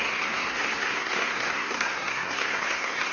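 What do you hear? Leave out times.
Audience applauding.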